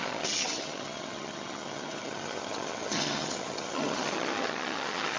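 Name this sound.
printing machine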